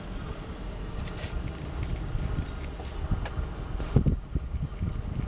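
Wind buffeting the microphone: a low, uneven rumble, with a stronger gust about three and a half seconds in.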